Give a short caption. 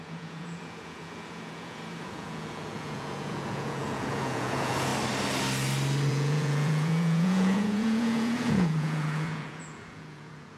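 Sports car engines passing at close range.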